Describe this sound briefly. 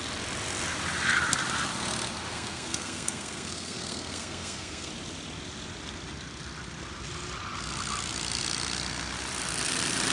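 Racing kart engines on a circuit: several karts running at high revs.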